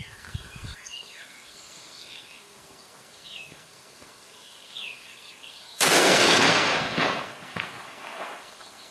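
A single shot from a Sauer S 101 Classic XT bolt-action rifle in .308 Winchester about six seconds in: one sharp, loud crack that rings and echoes around the covered range for about two seconds.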